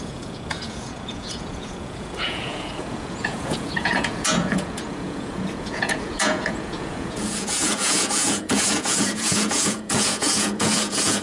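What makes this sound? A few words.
grill brush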